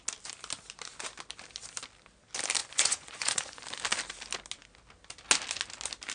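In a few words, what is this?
plastic bag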